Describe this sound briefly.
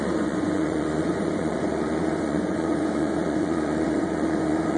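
Cessna 172's piston engine and propeller droning steadily in level flight, heard inside the cabin.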